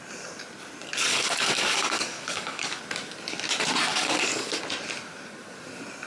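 Paper bag crinkling and rustling as it is handled, in two bursts: about a second in, and again around three and a half seconds in.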